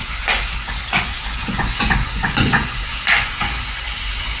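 Diced chicken with green and red sweet peppers and onion sizzling in a non-stick frying pan while being stirred with a spoon, the spoon scraping and knocking against the pan several times over the steady sizzle.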